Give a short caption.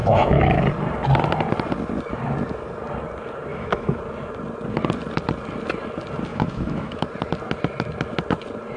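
Brown bears fighting.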